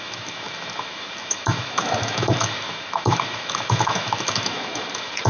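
Computer keyboard typing: faint, irregular key clicks that begin about a second in.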